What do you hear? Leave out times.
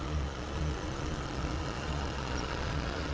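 Pro Stock pulling tractor's turbocharged diesel engine running loud at a steady pitch.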